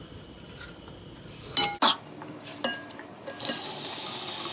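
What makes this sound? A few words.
water tap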